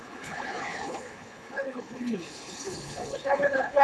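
Indistinct talking among a group of cyclists over a steady hiss of wind and riding noise, with a voice coming through more clearly near the end.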